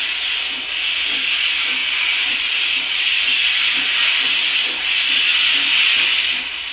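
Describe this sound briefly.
Steam hissing from narrow-gauge steam locomotive No. 315, a Denver & Rio Grande Western 2-8-0, as it moves off.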